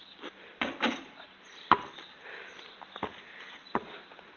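A few dull knocks and thumps at irregular intervals, the loudest about one and a half seconds in.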